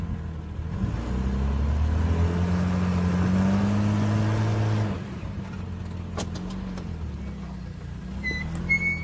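Jeep Cherokee XJ engine revving under load as the rig crawls up a rock ledge, its pitch climbing for a few seconds and then dropping back to a low, steady idle about halfway through. A single sharp click comes a little after that.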